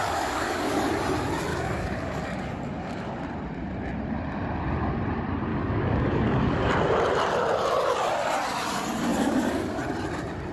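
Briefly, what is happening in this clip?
Blue Angels F/A-18 Super Hornet jets at full power as four of them take off in formation and climb away, their jet noise sweeping up and down in pitch as they pass.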